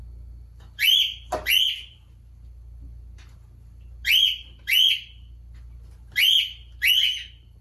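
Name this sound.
parrot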